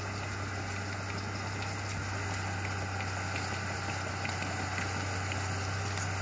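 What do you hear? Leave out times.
Komatsu D31P crawler dozer's diesel engine running steadily as the blade pushes mud.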